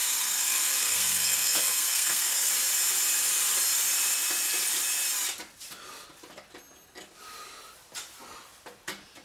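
Electric drill spinning up and boring into a rusted iron plug in an old drain cleanout, running steadily for about six seconds and then stopping. Scattered clicks and scrapes follow.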